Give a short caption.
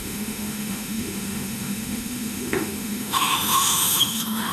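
Saline irrigation and surgical suction at a dental implant site: a short click.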